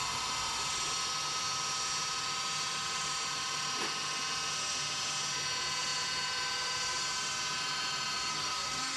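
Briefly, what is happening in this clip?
Desktop mini CNC metal lathe running, its spindle turning a pointed, bullet-shaped workpiece as the carbide insert tool cuts along the taper. It makes a steady high whine of several tones.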